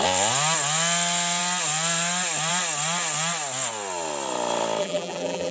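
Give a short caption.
Small two-stroke chainsaw cutting a fallen tree trunk, its engine revving up to full throttle and dropping back several times.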